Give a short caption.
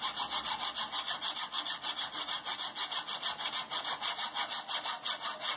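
Hacksaw cutting through a stainless steel bolt held in a bench vise.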